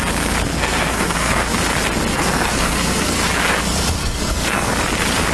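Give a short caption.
Boat's outboard motor running steadily as the boat travels, with wind rushing over the microphone.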